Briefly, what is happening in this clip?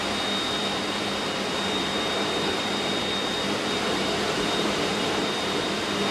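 Forced-air dog dryer blowing steadily through its hose and nozzle, drying a German Shepherd puppy's coat: a continuous rush of air with a thin, steady high whine over it.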